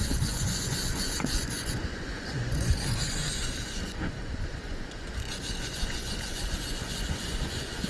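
Wind buffeting the microphone over breaking surf, with the mechanical whir and ticking of a surf-fishing reel being cranked.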